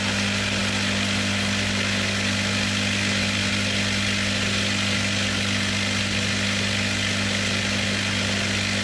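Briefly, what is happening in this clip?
Neff dishwasher drain pump running after a reset, a steady electric hum with water pouring and gurgling through as it pumps the sump out.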